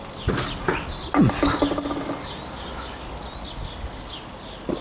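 Garden birds chirping, with a louder burst about one and a half seconds in as beer is poured from the can into a glass.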